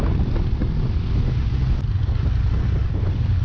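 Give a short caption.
Hero XPulse's single-cylinder engine running steadily under a rider on a rough dirt track.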